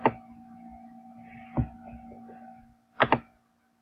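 Computer mouse clicks: a quick pair at the start, a single click a little before two seconds, and another quick pair about three seconds in, over a faint steady hum.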